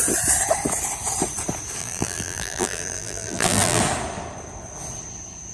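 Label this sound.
firework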